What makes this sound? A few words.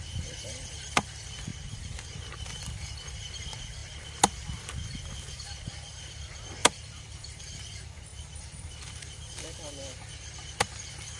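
hoe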